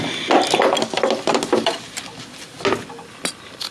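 Scattered sharp clicks and taps as a home sewing machine and the fabric in it are handled once the stitching has stopped, irregularly spaced, with a cluster in the middle.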